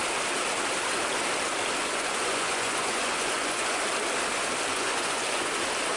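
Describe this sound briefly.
Shallow rocky river running over stones, a steady, even rush of water.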